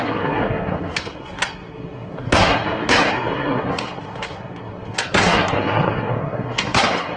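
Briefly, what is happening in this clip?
About two dozen rifle and shotgun shots from a 7.62x39mm SKS and a 12-gauge Remington 870 pump shotgun, fired at an uneven pace, each shot trailing off in a long echo.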